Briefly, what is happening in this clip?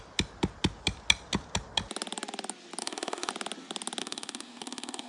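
A steel knife carving a sycamore stick.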